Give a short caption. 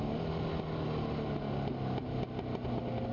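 Formula Vee race car's air-cooled Volkswagen flat-four engine heard onboard at race pace.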